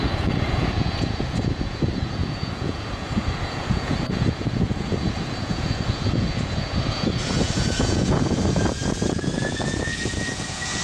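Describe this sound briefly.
Jet engines of a Tampa Cargo Boeing 767 freighter spooling up for takeoff.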